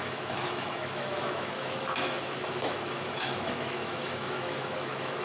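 Chicken pieces frying in a pan on a gas stove, with a steady sizzle. A utensil stirring them strikes or scrapes the pan three times in quick succession a little over two seconds in.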